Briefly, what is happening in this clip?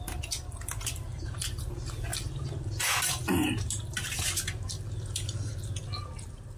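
Close mouth sounds of people eating with their fingers.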